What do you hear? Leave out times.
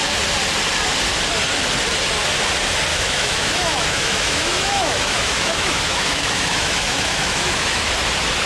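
Steady rushing of a small waterfall pouring over rocks into a pool.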